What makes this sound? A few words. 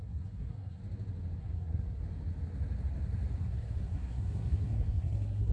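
car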